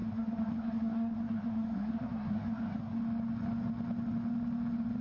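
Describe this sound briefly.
Blade 350 QX quadcopter's four brushless motors and propellers humming steadily in flight, heard up close from the onboard camera, with a heavy low rumble underneath. The pitch dips slightly a few times as the throttle changes.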